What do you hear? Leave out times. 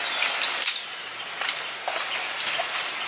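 Small wood campfire crackling, with three sharp pops standing out over quieter ticks.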